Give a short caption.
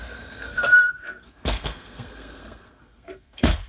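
Plastic water bottle being flipped and landing again and again.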